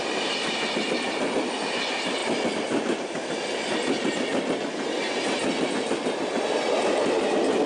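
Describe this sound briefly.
Passenger train coaches passing at speed, with a dense rolling rumble and wheels clacking over rail joints.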